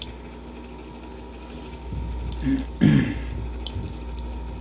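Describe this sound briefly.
Eating sounds: a fork clinking and scraping against a ceramic bowl and chewing, over the steady hum of an electric fan.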